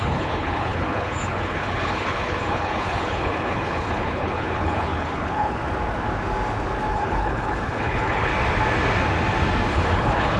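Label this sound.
jet engine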